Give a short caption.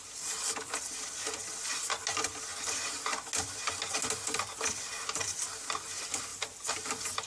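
Sewer inspection camera and its push cable being fed quickly down the drain line: irregular clicks, knocks and scraping over a steady faint hum.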